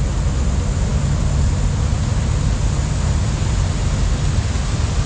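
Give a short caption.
Steady rushing noise with a heavy low rumble.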